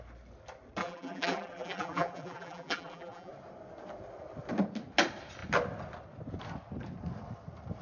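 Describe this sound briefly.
Skateboard wheels rolling on smooth concrete, broken by a series of sharp clacks as the board's tail and deck strike the ground on trick attempts and landings.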